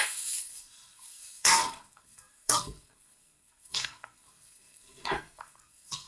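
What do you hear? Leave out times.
Shredded raw vegetables being tossed by a hand in a plastic glove in a stainless steel bowl: rustling, crunching strokes of the shreds and glove against the metal, about eight uneven pushes.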